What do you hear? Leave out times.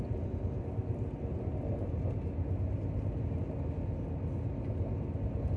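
Steady low drone of a moving bus heard from inside the cabin: engine and tyre noise at road speed, unbroken throughout.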